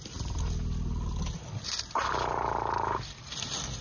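African elephant calling: a low rumble lasting about a second, then a louder, higher-pitched call about two seconds in.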